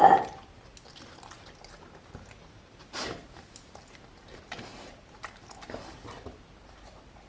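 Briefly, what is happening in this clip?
A dog chewing and biting meat from a glass bowl on a tile floor, in scattered short crunches and clicks.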